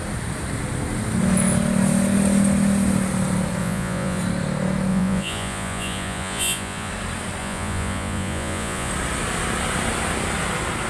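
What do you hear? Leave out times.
Roadside traffic noise, a steady rumble of passing cars and motorbikes.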